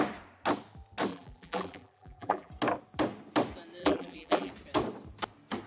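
Hammer driving nails into wooden slat boards on roof rafters: steady repeated blows, about two to three a second.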